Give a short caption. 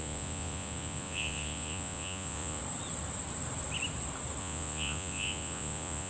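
Outdoor rural ambience: birds calling in short chirps.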